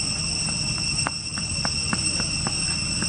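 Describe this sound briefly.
Steady, high-pitched insect chorus, several even tones held without a break, over a low steady hum.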